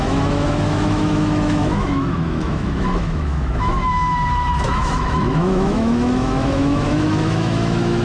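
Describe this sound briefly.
A car being drifted, its engine revving up and dropping again and again as it slides sideways, with tyres squealing.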